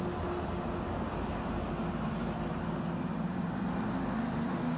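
Airbus A380 airliner flying over, its jet engines heard as a steady low rumble with a few droning tones that wander slightly in pitch.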